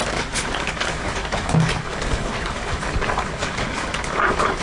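Hand-held spray bottle misting water onto a painting: a rapid series of short squirts, then a single knock a little under two seconds in. Near the end comes the crinkle of a transparent plastic film being handled and laid over the work.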